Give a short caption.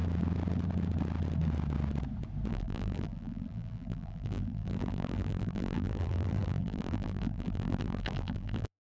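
Engine of an open-top 4x4 running while it drives over a bumpy dirt track, the engine note rising and falling with the throttle.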